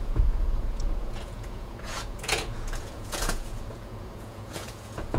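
A cardboard trading-card hobby box being handled: a soft knock, then several short crinkling rustles as its plastic wrap is torn off, and a thump near the end as the box is set down.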